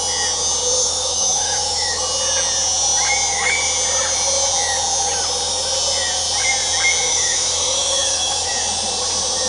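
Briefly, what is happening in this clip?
Amazon rainforest insect chorus: a dense, steady high-pitched shrilling with many short chirps repeating and a lower steady drone beneath.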